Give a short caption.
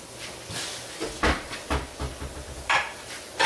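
Pots and pans clanking and knocking together as they are rummaged through in a kitchen cabinet to pull out a large frying pan.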